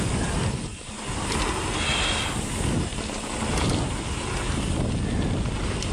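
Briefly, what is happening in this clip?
Wind buffeting the microphone over the rumble and rattle of a mountain bike riding a dirt trail.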